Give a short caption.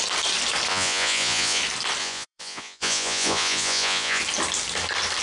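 Egg manchurian balls deep-frying in hot oil in a steel kadai, a steady sizzle full of fine crackles and pops.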